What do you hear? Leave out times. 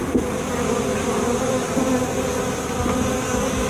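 Honeybees buzzing around an opened nucleus hive, a steady hum that wavers in pitch.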